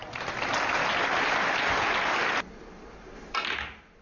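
Audience applauding in the arena for a well-played plant. The clapping lasts about two and a half seconds and stops abruptly.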